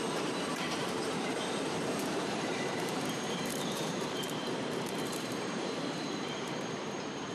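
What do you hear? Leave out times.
New York City Subway R188 7 train pulling out of an elevated station, its wheels running on the rails with faint high squealing tones, slowly fading as it moves away.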